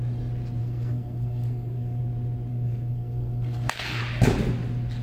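A steady low hum, then about four seconds in a baseball bat swung into a pitched ball, a short whoosh and crack of contact, followed just over a second later by a louder single thump.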